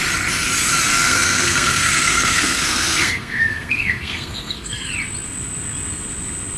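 Radio-controlled scale excavator's brushless track drive and motors running with a high whirring hiss, cutting off abruptly about halfway through. Then birds chirping over a thin steady high tone.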